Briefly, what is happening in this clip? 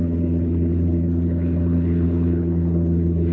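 Cessna 172 single-engine propeller plane on a touch-and-go takeoff.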